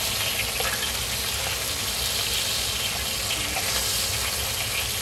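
A whole crucian carp and slices of ginger frying in oil in a wok, giving a steady sizzle.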